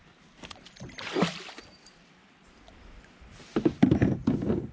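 Water splashing beside a plastic kayak as a small pike is released, with a few sharp knocks against the hull. A first splash comes about one and a half seconds in; the loudest splashing and knocking come in the last second or so.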